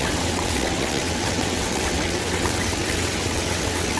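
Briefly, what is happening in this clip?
Aquarium water circulation: a steady, even rush and hiss of moving water from the tank's filtration, with no breaks or changes.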